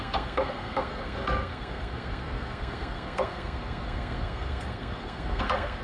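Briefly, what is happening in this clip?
Hand tools clinking on the steel exhaust while the bolts at the muffler-to-downpipe flange are tightened to crush the gasket.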